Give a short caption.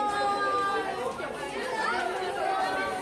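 Several people talking at once: overlapping chatter from a crowd of voices.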